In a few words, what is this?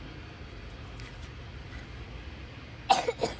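cough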